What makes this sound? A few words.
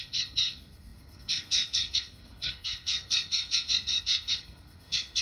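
house sparrow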